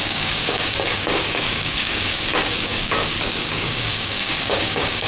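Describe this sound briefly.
Sliced mushrooms, onion and garlic sizzling steadily in hot oil in a wok over high heat, stirred with a wooden utensil that scrapes and taps lightly against the pan now and then.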